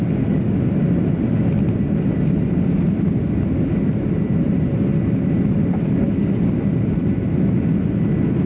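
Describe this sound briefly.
Boeing 737 jet engines at takeoff thrust, heard from inside the cabin over the wing: a steady, loud rumble with a faint steady whine above it, through the takeoff roll and liftoff.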